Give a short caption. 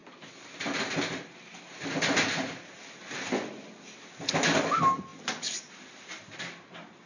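Young kitten mewing in about five or six short cries while it is being lathered and held in the sink.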